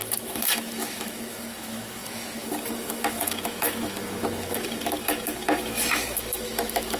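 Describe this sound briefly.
Irregular sharp clicks and clacks of small magnets and 3D-printed plastic parts being handled on a tabletop and pressed into a plastic hexagonal base with a screwdriver.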